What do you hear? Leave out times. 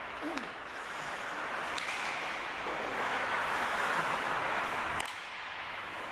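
Ice hockey play in an arena: a steady hiss of skate blades on the ice, broken by a few sharp clacks of sticks and puck.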